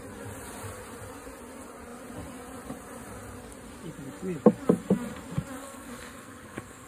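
Honeybee colony buzzing steadily, with a few brief, louder sounds a little past the middle.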